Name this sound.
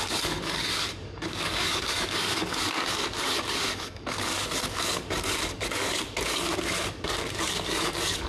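scrubbing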